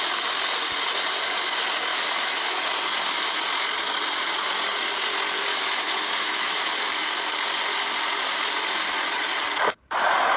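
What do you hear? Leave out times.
Helicopter running: steady turbine whine tones over rotor noise.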